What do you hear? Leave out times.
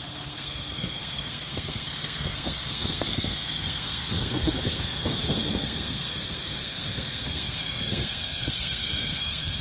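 A Dodge Ram 2500's 6.7-litre Cummins turbo-diesel engine idling steadily, with irregular rumbles of wind on the microphone.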